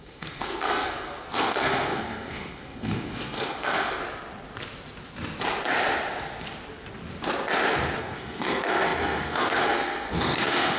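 Squash rally: the ball is struck by rackets and smacks off the walls roughly once a second, each hit echoing in the large hall. A brief high squeak comes about eight and a half seconds in.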